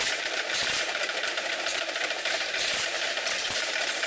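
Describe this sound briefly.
Antique hit-and-miss stationary gas engines running: a steady mechanical clatter.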